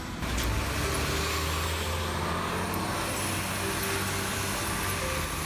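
City street traffic with a bus running close by: a steady low engine rumble under a continuous road noise, a little louder from about half a second in.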